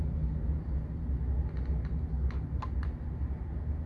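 A few faint, light clicks of a plastic blister-pack toy car card being handled, scattered through the middle, over a steady low hum.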